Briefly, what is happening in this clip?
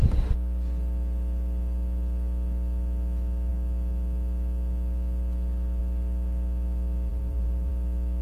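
Steady electrical mains hum in the church sound system's feed, one unchanging buzzing tone with its overtones and no other room sound.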